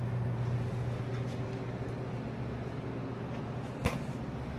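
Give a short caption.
Street traffic.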